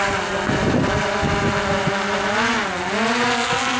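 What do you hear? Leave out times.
Car engine revving up and accelerating as the car pulls away.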